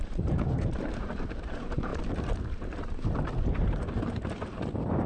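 Rocky Mountain Altitude full-suspension mountain bike descending a steep, loose, rocky trail at speed: tyres crunching and sliding over dirt and rock, with rapid clattering and knocking of the bike over rough ground and a low rumble.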